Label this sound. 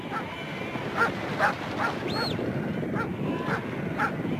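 dog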